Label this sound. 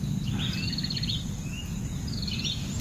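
bird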